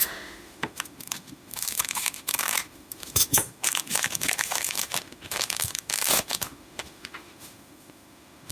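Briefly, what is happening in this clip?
Upper Deck Portfolio hockey card pack being cut open with scissors, its wrapper crackling and crinkling in a series of sharp bursts.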